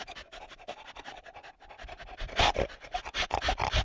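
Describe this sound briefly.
An animal breathing in quick, short, panting puffs through the nose and mouth.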